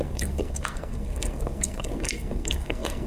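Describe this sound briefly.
Close-up biting and chewing of whole raw marinated shrimp, with many small crunching clicks of shell.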